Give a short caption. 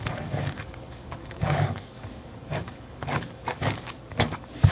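Correction-tape dispenser being run over squared paper: faint, scattered scratchy rustles and light clicks as the tape is laid down and the roller is lifted and pressed again.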